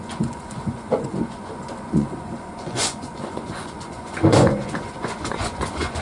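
A few scattered light knocks and rustles, with one sharp knock about four and a half seconds in, the loudest sound.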